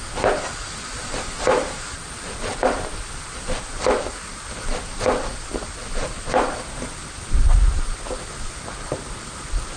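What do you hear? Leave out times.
Chef's knife chopping a red onion on a plastic cutting board.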